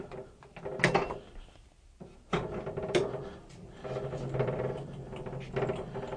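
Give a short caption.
Foot-operated caster levers of a steel mobile tool base stepped on, giving sharp metallic clanks and clicks as the spring-loaded swivel casters are set or retracted.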